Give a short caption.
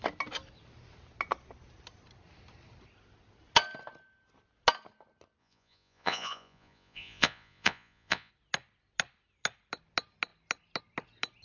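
A hammer strikes a chisel held on an old Tecumseh magneto ignition coil set on a brick, chipping the coil open. There are a few single metal strikes, the first with a brief ringing tone.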